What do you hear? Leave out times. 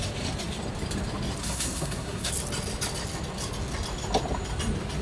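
Steady low hum with a few light clicks and patters, as crushed nut flakes are sprinkled by hand onto a crepe on the griddle.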